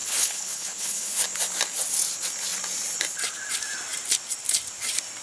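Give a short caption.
Rapid, irregular scraping as scales are scraped off an ash-coated fish with a large knife on a wooden board, over a steady high-pitched hiss.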